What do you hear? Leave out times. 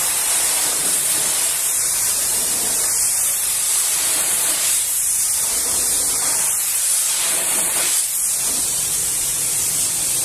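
High-pressure washer jet spraying water against a truck trailer's curtain-side tarpaulin and metal side panels, a steady unbroken hiss.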